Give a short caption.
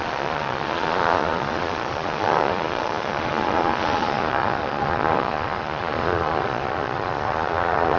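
Boeing 777-300ER's twin GE90-115B turbofans at takeoff power through the takeoff roll and lift-off.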